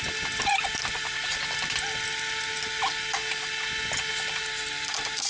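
Small clicks and scrapes of tools working on a drum-brake wheel cylinder, over a faint steady hum, with a brief louder burst near the end.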